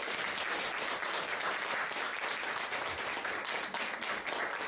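Audience applauding: many hands clapping together, steadily.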